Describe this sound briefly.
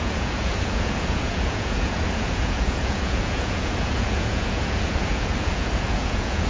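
Steady, unbroken rush of a large waterfall, with most of its weight in a low rumble.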